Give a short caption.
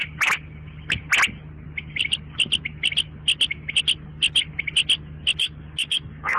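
Female common quail calling over and over with short, loud calls.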